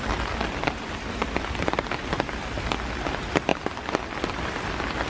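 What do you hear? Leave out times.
Steady rain falling through forest trees onto a wet walkway: a dense patter of drops with occasional louder single drips.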